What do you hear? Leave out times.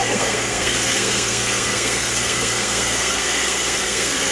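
2000 Matsuura ES-450 CNC vertical machining center running: a steady machine hum with several held tones.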